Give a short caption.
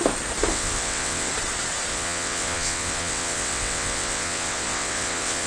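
Light rain falling: a steady soft hiss, with a few separate drops ticking on nearby surfaces.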